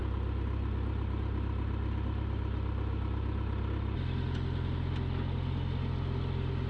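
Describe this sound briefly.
A 1975 John Deere 450B bulldozer's four-cylinder diesel engine running steadily while the Hi-Lo-Reverse transmission is shifted through reverse, high and low with the four-speed in neutral.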